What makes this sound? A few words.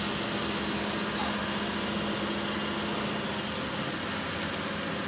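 bandsaw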